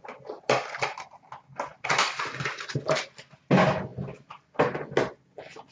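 Hands handling small cardboard hockey card boxes and cards on a glass counter: a string of short knocks, scrapes and rustles, starting about half a second in.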